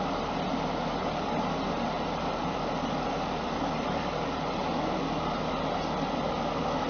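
Steady, even background hiss of room noise, with no distinct sounds standing out.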